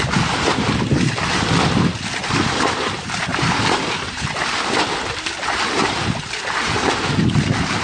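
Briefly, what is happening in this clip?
Muddy water being bailed out of a shallow ditch with a plastic bucket.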